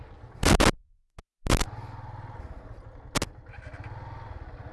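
Motorcycle engine running at low revs with a steady low putter. It is broken about half a second in by two loud bursts of rushing noise with a short dropout between them, and by another short loud burst a little past halfway.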